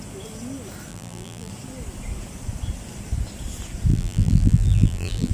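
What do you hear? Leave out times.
Outdoor ambience.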